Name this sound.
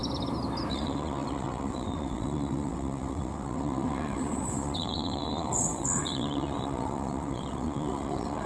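songbird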